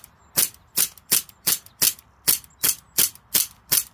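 Remington 1911 CO2 BB pistol fired in rapid semi-automatic succession: about eleven sharp cracks, roughly three a second and a little uneven.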